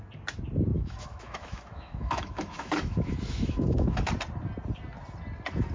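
Hard plastic clicking and knocking as a car's active grille shutter assembly is handled and fitted into the front bumper opening, with a few sharp clicks and a couple of dull low thuds.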